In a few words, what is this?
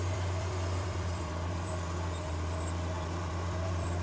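diesel engine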